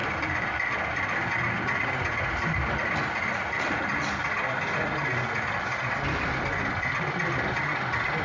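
Sound-fitted model BR Class 27 diesel locomotive playing a steady diesel engine idle through its on-board speaker.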